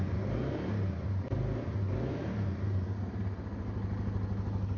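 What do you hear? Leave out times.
Yamaha TW200's single-cylinder four-stroke engine starting.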